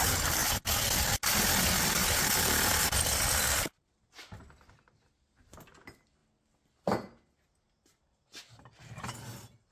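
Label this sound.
power saw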